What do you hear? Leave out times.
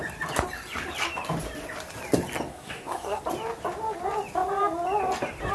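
Chickens clucking in many short, repeated calls, with scattered sharp knocks and clicks.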